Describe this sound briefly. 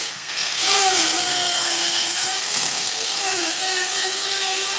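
Handheld electric cutter with a stone-cutting disc grinding into a stone countertop.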